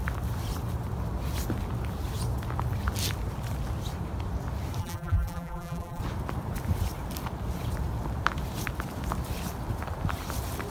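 Footsteps on dry grass and fallen leaves: irregular crackles and rustles scattered through, over a steady low rumble.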